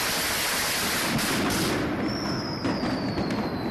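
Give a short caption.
Fireworks going off at close range.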